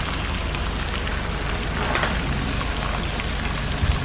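Pork belly slices sizzling on an electric grill plate: a steady crackling hiss of fat frying, a little stronger about two seconds in.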